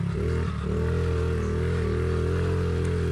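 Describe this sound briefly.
Honda CRF50 pitbike's small single-cylinder four-stroke engine ridden hard around a tight dirt track. Its pitch climbs and falls again and again as the throttle is opened and closed through the corners.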